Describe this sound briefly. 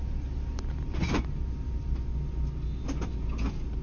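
Inside a moving bus: the engine and road noise make a steady low drone, broken by a few short rattles or knocks.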